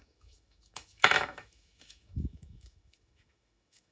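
Paper crafting handling: a click and a short rustle of card about a second in, then a soft knock on the wooden tabletop as an item is picked up or set down.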